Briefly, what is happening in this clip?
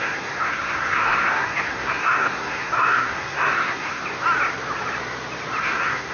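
A flock of crows cawing in many overlapping voices, heard from afar.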